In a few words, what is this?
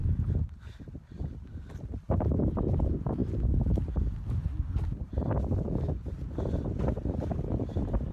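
wind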